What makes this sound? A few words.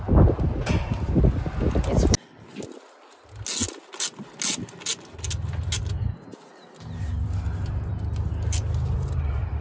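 ratchet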